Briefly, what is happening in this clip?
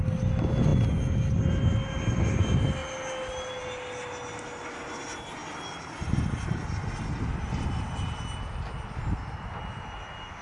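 Radio-controlled model F-16 and Eurofighter jets flying overhead, their turbines giving thin whining tones that slowly drift in pitch.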